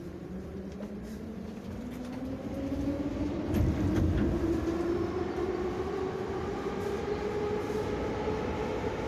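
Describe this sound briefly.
An Ezh3 metro car gathering speed, its traction motors and gearing whining steadily higher in pitch over the rumble of wheels on rail. The sound gets louder as the train speeds up.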